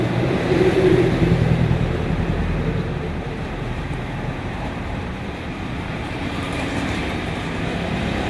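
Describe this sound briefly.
Steady hum of motor vehicle engines, swelling and fading as traffic passes.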